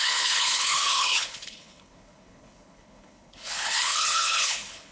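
Caged mini toy quadcopter's four small motors spinning up to a high whine, holding for about two seconds and dying away, then spinning up again after a short pause. A sharp knock near the end.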